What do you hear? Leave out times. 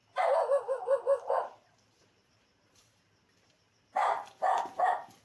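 A dog barking.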